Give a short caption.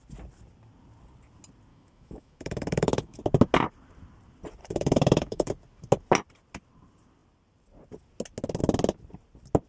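Hands working a felt hat hood on a wooden hat block.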